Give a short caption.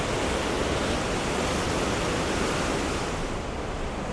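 The Upper Düden Waterfall making a steady rush of falling water.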